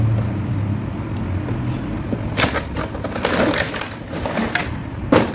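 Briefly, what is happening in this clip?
A toy helicopter's cardboard box and clear plastic packaging tray being opened and handled: rustling with a run of sharp plastic crackles and clicks.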